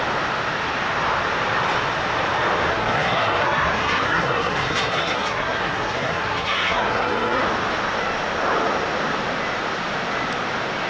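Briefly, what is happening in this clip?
Boeing 767-300ER's twin turbofan engines at takeoff power.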